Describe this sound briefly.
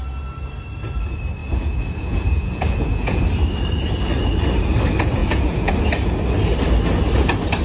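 New York City subway J train running on the elevated steel structure: heavy rumble with rapid wheel clacks over the rail joints.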